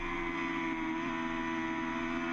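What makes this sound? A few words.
motorcycle engine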